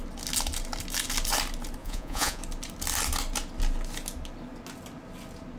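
A trading-card pack wrapper being crinkled and torn open, a run of crackly rustles that thin out after about four seconds.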